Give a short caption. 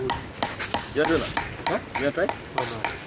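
A knife being batoned through a length of wood.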